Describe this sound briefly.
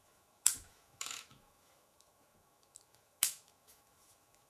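K'nex plastic rods and connectors snapping together.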